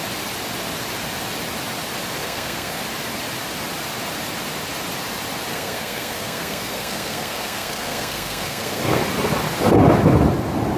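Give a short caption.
Steady hiss of rain.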